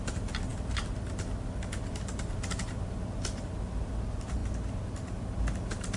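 Typing on a keyboard: faint, irregular key clicks, a few a second, with short pauses between runs.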